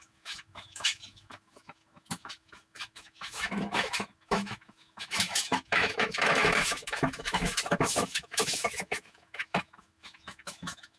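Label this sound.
cordless drill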